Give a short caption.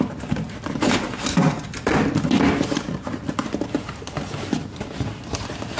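A cardboard parcel box being unpacked by hand: packing tape slit with a utility knife and torn, and the cardboard and its wrapping crinkling and rustling, with scattered sharp knocks and scrapes.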